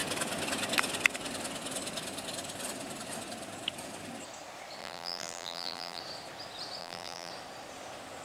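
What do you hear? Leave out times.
Diesel train pulling out and moving away: engine and wheel noise fading steadily.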